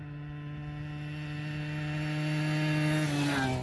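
49cc two-stroke pocket ATV engine buzzing at a steady high pitch and growing louder as it approaches, then dropping in pitch as it passes, a little over three seconds in.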